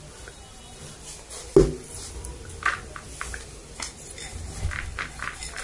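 Hands scooping a dry, crumbly ground-bait mix in a bowl, with one sharp knock about one and a half seconds in, then the mix tipped out and pouring with soft rustling into a plastic basin of meal.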